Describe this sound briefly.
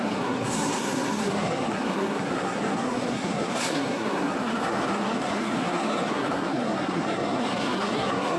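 Car assembly-line machinery: a steady industrial din from robots and conveyors, with a few sharp clanks.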